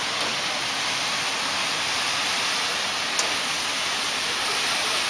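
Steady rushing of floodwater running across a street.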